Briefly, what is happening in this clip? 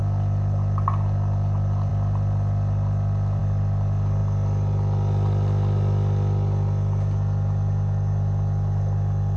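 Bosch Tassimo pod coffee machine's pump humming steadily while it brews, coffee streaming into the mug.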